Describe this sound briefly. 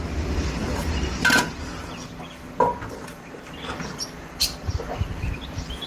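Scattered clicks and taps as hands handle a paper banknote and a small plastic glue bottle on a galvanized metal sheet.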